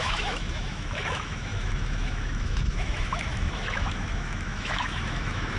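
Wind rumbling on the microphone over water lapping at the bank, with a few faint short splashy sounds every second or so.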